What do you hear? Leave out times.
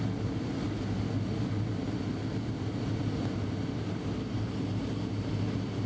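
Steady cabin roar of a Boeing 737-800 in descent, heard inside the cabin at a window seat over the wing: its CFM56-7B turbofan engines and rushing airflow, with a faint steady high whine over a deep hum.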